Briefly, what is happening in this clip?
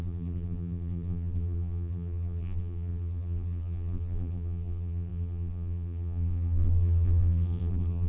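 Car driving: a steady low rumble of engine and tyres on the road.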